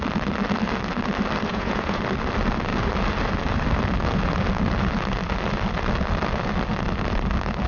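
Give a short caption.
Steam train running past and fading away in heavy rain, the rain crackling on the microphone throughout.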